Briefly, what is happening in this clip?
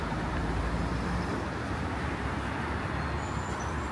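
Steady road traffic heard from above a multi-lane city street.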